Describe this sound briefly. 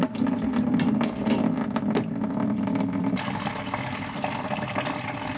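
Water draining from a cut PEX supply line into a plastic bucket.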